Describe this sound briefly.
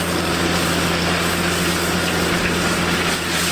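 Diesel engine of a large John Deere farm machine running at a steady working speed with a constant hum.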